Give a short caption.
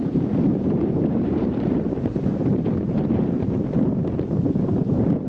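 A fast mountain river rushing over rocks, a steady full hiss, with wind on the microphone.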